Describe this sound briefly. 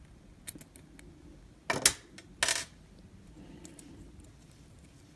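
A few sharp little clicks from the small plastic and metal parts of an N scale Kato SD40-2 truck, its side frames and wheelsets, being handled and fitted.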